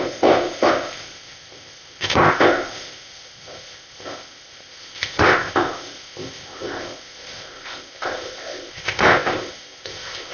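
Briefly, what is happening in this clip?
A chef's knife chopping carrots on a plastic cutting board.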